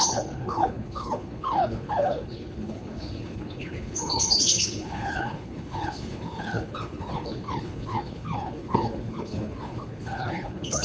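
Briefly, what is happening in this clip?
Beagles whining and whimpering, a long string of short, high, wavering whines with a few louder, sharper cries among them.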